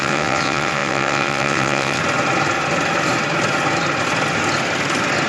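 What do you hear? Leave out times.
Cotton candy machine running, its motor and spinning head making a steady mechanical hum.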